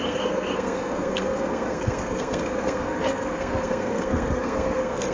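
Steady background hum holding one constant tone, with scattered small sharp clicks and soft low thumps. A few short high chirps sound near the start.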